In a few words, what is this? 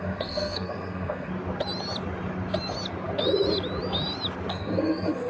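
pigeon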